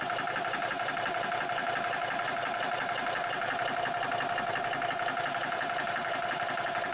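Air Venturi RovAir portable high-pressure air compressor running steadily with a rapid, even pulsing, its cooling fan running with it, as it builds pressure from about 1,000 toward 2,000 psi.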